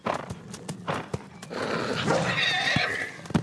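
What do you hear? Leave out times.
A horse neighing again and again in distress as wolves attack it, its wavering calls breaking off and starting again, with knocks and scuffling between them.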